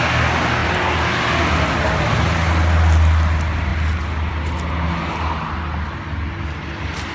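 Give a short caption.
Road traffic.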